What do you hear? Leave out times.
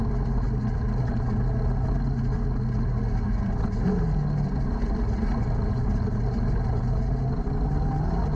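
On-board sound of a junior sprint car's engine running steadily at low speed.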